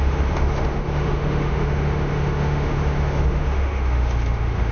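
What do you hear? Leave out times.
Honda PCX160 scooter's single-cylinder four-stroke engine running under way.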